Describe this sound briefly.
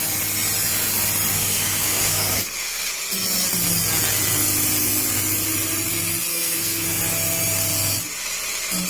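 Grinder with an abrasive cutting disc slicing through the car's sheet-steel rear panel.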